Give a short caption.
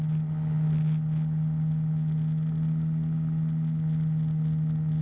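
Small engine of a powered hang-glider harness running at a steady, constant throttle: an even drone with no change in pitch, over a steady hiss.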